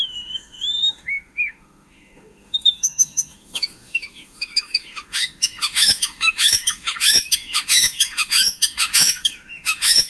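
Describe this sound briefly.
White-rumped shama singing.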